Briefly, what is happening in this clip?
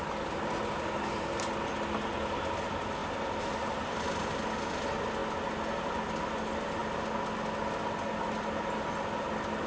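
Scania N230UD double-decker bus's five-cylinder diesel engine running steadily while the bus drives, heard from inside the passenger saloon, with a few faint clicks and rattles.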